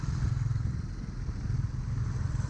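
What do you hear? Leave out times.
Loud, steady low rumble of riding along a dirt road, with wind buffeting the microphone and the running noise of the vehicle.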